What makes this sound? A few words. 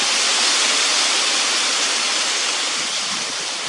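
ambient noise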